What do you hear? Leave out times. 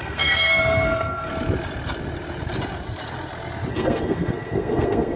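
Yanmar YM 557 tractor's diesel engine running steadily under load while disc ploughing.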